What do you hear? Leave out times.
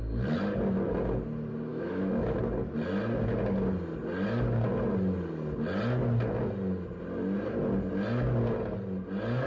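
Abarth 500-series 1.4 turbo four-cylinder with a Record Monza sport exhaust being revved repeatedly at standstill, each rev rising and falling back, with crackles and bangs on the overrun.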